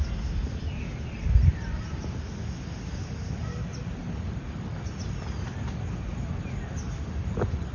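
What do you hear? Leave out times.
Outdoor evening ambience: a steady high insect drone over a low rumble.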